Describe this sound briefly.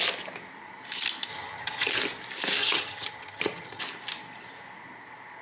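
Plastic Liquitex Basics acrylic paint tubes being handled and set down on a paper-covered table: a series of irregular clacks and rustles.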